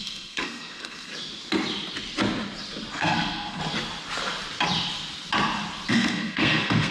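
Flathead screwdrivers prying and tapping at the brittle plastic clips of a Jeep Liberty's front grille: a run of about ten irregular sharp clicks and knocks, coming closer together near the end.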